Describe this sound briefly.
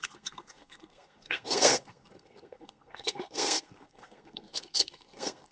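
Close-up eating sounds.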